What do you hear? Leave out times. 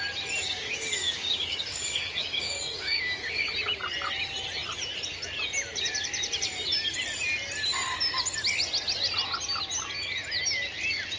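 Countryside nature ambience: a dense chorus of many birds chirping and trilling without pause.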